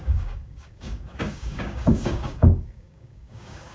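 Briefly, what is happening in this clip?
Irregular thumps and rustling of people crawling and climbing across a bed and its bedding.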